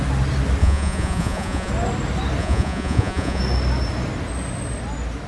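Steady city street traffic rumble with a low engine drone from passing and idling vehicles, fading down near the end.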